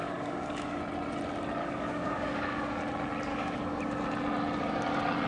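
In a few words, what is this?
motorboat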